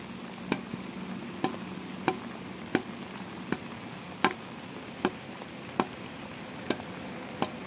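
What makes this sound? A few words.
hoe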